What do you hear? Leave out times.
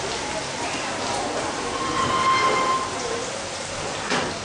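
Food frying in a saucepan on a gas hob: a steady sizzle.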